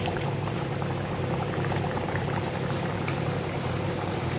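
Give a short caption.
Puris deep-frying in hot oil in a steel kadhai: a steady sizzle and crackle, with scattered light clicks of a wire-mesh skimmer against the pan, over a low steady hum.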